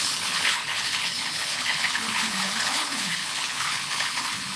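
Battery-powered Thomas & Friends toy trains running on plastic track: a steady whirring hiss with scattered light plastic clicks and rattles.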